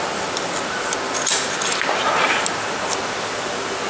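Light metallic clicks of a new piston ring and a ring expander tool as the ring is opened and fitted onto a diesel truck piston: one sharp click about one and a half seconds in, a smaller one half a second later, and faint ticks around them.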